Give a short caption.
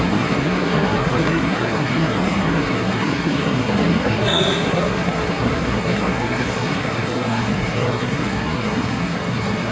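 Seoul Subway Line 9 train running into the station and slowing to a stop, heard through closed platform screen doors: a steady rolling rumble with a falling whine as it slows, and a brief squeal.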